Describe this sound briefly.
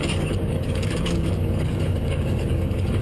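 Rally car's engine heard from inside the cabin, pulling with the revs rising and falling while gravel crackles and clatters under the car.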